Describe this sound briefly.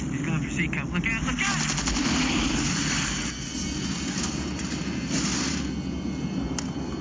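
Film battle soundtrack: bursts of heavy machine-gun fire from a B-17's waist guns over the steady drone of the bomber's piston engines.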